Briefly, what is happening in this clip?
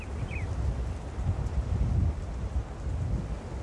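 Car driving slowly, a steady low road and engine rumble inside the cabin.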